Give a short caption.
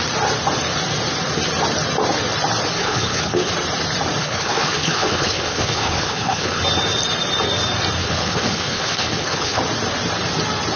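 Sliced onions and crushed garlic sizzling steadily in hot mustard oil in a pan, stirred with a wooden spatula that knocks against the pan a few times.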